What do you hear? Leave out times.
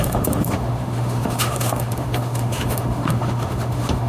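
Fingers rubbing and tapping on the plastic lens of a Scott SCBA face piece while spreading dish soap over it: irregular light ticks and soft rubbing. A steady low hum runs underneath.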